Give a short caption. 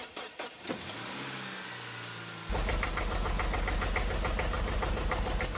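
Tractor engine sound starting up: uneven clicking and cranking.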